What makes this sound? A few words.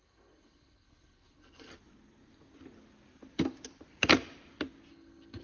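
window regulator motor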